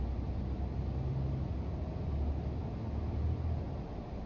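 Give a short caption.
City bus engine and road noise heard from inside the passenger cabin while riding.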